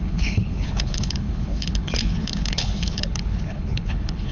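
Airliner cabin noise: a steady low rumble of engines and air, with close clicks and rustling from the handheld camera being handled.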